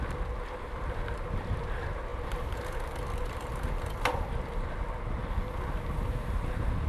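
Wind buffeting the microphone over the rumble of bicycle tyres rolling on a gravel road, with one sharp click about halfway through.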